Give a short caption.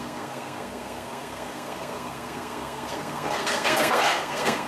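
A cat rummaging in an open cabinet drawer.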